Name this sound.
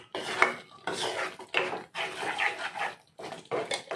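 stirring pan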